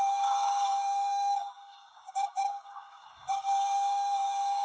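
Steam whistle sound played by a DCC sound decoder (ESU LokSound V5 Micro) through the small speaker of a Bachmann Emily model locomotive: a long whistle, then a couple of short toots, then another long whistle about three and a half seconds in.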